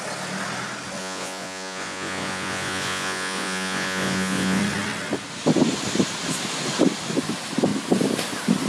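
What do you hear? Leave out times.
Town street noise with a motor vehicle's engine running at a steady hum.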